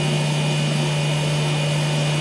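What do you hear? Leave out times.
A steady low hum with a faint hiss underneath, unchanging throughout.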